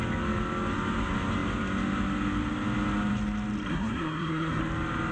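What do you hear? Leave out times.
Hatchback race car's engine running hard at high revs, heard from inside the stripped cabin; its pitch dips and climbs again a few times as the driver lifts and changes gear.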